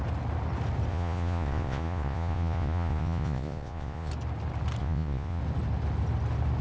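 Military vehicle driving, heard from inside the cabin: a steady low engine and road rumble with a few faint rattles and clicks.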